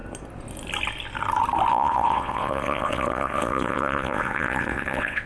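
Water poured in a thin stream into a glass jar, splashing and gurgling, its pitch rising steadily as the jar fills. It starts about half a second in and stops abruptly near the end.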